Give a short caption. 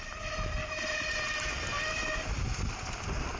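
Mountain bike disc brakes squealing in three stretches.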